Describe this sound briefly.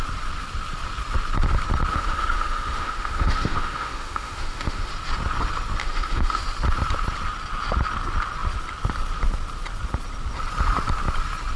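Mountain bike riding over a rough, rocky dirt trail: the bike rattling and knocking over bumps, with wind rumble on the microphone and a steady high buzz.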